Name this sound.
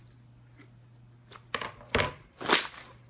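slime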